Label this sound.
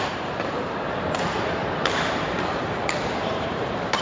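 badminton racket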